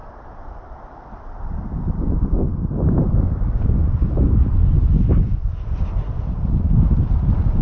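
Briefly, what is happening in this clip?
Wind buffeting the camera's microphone.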